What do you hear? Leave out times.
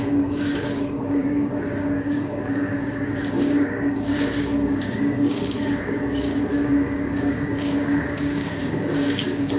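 Fingers mixing cooked rice with red spinach fry on a plate, giving many small wet clicks and squishes. Under them runs a steady low hum with a rushing hiss.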